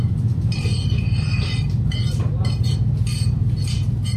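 A steel spoon scraping cooked chopped vegetables off a plate into a stainless-steel bowl, with repeated short scrapes and clinks of metal, over a steady low background hum.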